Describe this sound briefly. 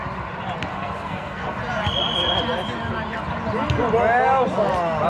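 Footballers shouting and calling to each other across an open pitch.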